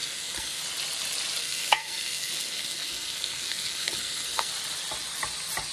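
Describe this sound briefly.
Chicken back frying in oil in a pan with a steady sizzle, while a chef's knife slices red onion on a wooden cutting board.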